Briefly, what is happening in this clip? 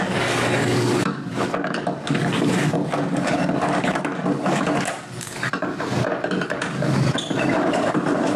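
Close rustling and knocking of a hand-held camera rubbed against a sleeve and shirt, mixed with a hand screwdriver clicking and scraping as screws are turned out of an LCD TV's back cover. The noise is dense and full of sharp clicks.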